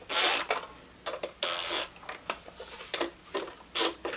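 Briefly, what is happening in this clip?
Scattered short clicks, clinks and rattles of a cordless drill and metal bolts being handled at an engine's timing cover, with no steady motor run.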